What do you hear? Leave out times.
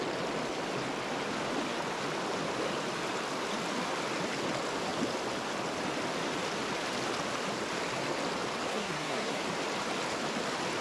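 Fast, shallow trout stream rushing over rocks in a riffle: a steady, close rush of water.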